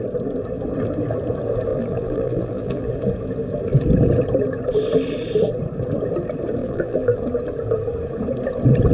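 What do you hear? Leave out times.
Scuba diver's regulator breathing underwater.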